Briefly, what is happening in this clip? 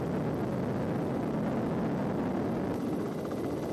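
Boeing CH-47 Chinook tandem-rotor helicopter in flight: steady rotor and twin-turbine engine noise.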